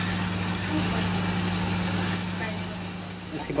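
Chicken frying in oil in a large aluminium pot: a steady sizzle over a low, steady hum.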